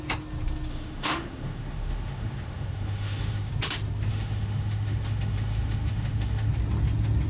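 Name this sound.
railcar engine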